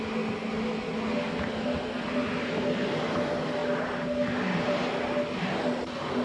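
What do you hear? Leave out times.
Canister vacuum cleaner running steadily while its floor nozzle is pushed back and forth over a wooden floor.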